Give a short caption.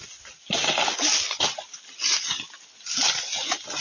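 Footsteps pushing through dry leaves, sticks and brush, with irregular crunching and rustling of vegetation throughout.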